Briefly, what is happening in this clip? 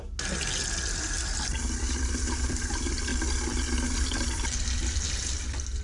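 Bathroom sink tap running.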